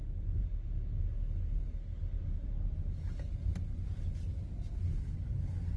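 Low, steady rumble of a car driving slowly, heard from inside the cabin, with a few faint clicks about halfway through.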